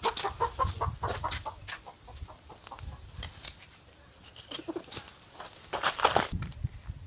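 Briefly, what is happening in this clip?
Ferret dooking.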